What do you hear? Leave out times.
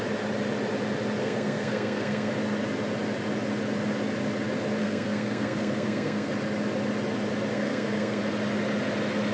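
Diamond DA40 single-engine light aircraft in cruise, heard from inside the cabin: a steady engine and propeller drone with a strong low hum and airflow hiss above it.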